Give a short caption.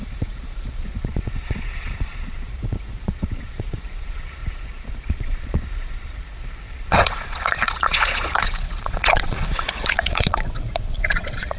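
Small waves washing over the shore rocks.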